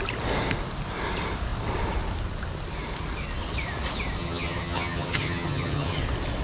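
Outdoor creek ambience: a steady wash of moving water and air. About halfway through, a bird sings a quick run of short falling notes.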